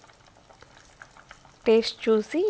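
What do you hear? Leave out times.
Bitter gourd pulusu simmering in a pot: faint, steady bubbling with many small pops.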